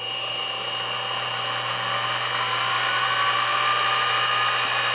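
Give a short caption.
X2 mini-mill spindle starting up with its gears engaged.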